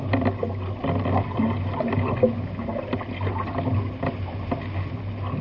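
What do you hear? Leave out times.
Sea kayak moving through choppy sea: water sloshing and slapping against the hull, with irregular small splashes and knocks.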